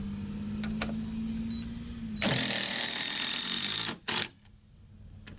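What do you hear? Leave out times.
Cordless drill driving screws into wooden deck boards.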